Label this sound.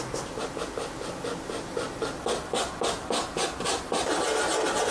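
pastel pencil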